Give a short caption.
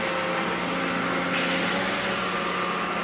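Heavy construction machinery running steadily.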